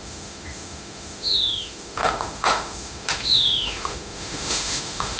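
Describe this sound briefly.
Footsteps with scattered knocks and scuffs on a debris-strewn concrete floor.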